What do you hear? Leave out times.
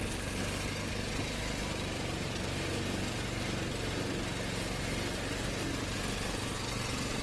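Go-kart's small pull-start engine running steadily while the kart is driven.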